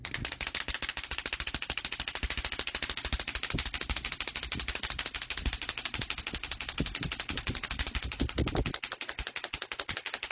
Sound effects > Other
TOONShake-Samsung Galaxy Smartphone, CU Teeth Chattering Nicholas Judy TDC
Teeth chattering. Recorded at Dollar Tree.
Phone-recording, teeth, chatter